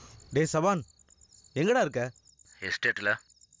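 Crickets chirping in a steady pulsing trill, heard between three short spoken phrases from a man's voice.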